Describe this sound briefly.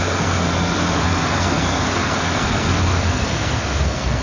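GWR Class 150 Sprinter diesel multiple unit pulling away and running past.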